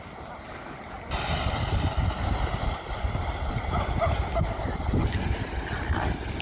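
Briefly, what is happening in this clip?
Outdoor coastal ambience with wind gusting on the microphone in low rumbles.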